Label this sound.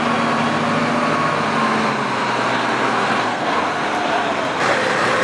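forklift engine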